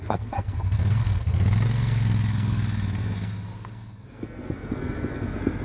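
Moto Guzzi V-twin motorcycle engine pulling up through the revs about half a second in, holding strong for a moment, then easing off and falling away a little past the middle. Wind rushes over the helmet-camera microphone.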